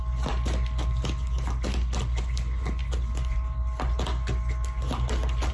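Tarot cards being shuffled and drawn by hand: a string of soft, irregular clicks and flicks over a faint steady electrical hum.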